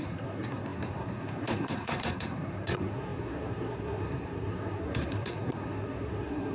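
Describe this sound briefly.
Shredded carrots frying in oil in a frying pan.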